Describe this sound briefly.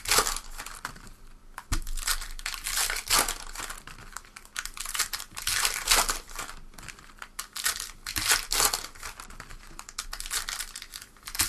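Foil trading-card pack wrappers being torn open and crinkled by hand, in many short, irregular rustling bursts.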